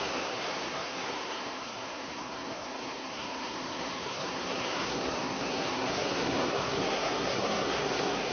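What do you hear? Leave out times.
Small surf waves breaking and washing up a sandy beach in a continuous rush that swells and eases.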